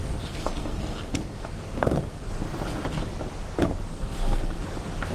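Diced radish cubes pushed together by hand on a wooden cutting board: scattered light taps and clicks of the cubes against the wood, with a few sharper knocks spaced about every second or two.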